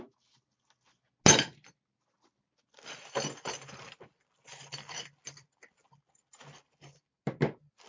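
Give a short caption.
Hammer blows smashing a white ceramic coffee cup inside a plastic bag into small chips to use as boiling stones.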